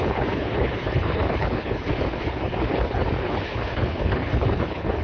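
Moving passenger train heard from inside a coach: a steady, loud rumble of wheels running on the rails.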